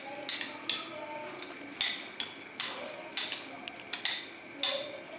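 A metal spoon stirring chicken pieces in marinade in a glass bowl, clinking against the glass about eight times at irregular intervals of half a second to a second.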